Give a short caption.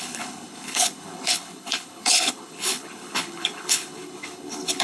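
Kitchen knife chopping boiled banana blossom on a wooden cutting board: irregular sharp knocks and clicks.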